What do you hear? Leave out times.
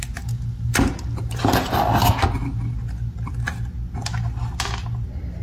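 Small metal flashlight parts handled and clicked together.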